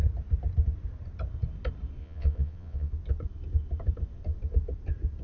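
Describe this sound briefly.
Typing on a computer keyboard.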